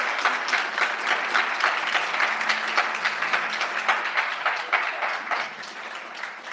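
Audience applauding, a dense patter of many hands clapping that tapers off and quietens in the last couple of seconds.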